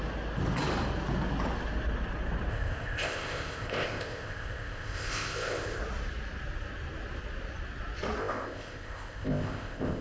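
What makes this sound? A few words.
street ambience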